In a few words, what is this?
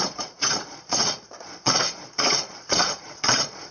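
pole lathe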